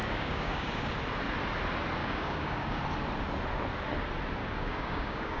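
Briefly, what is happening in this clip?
Steady road traffic: cars driving past on a busy street, a continuous engine and tyre rumble.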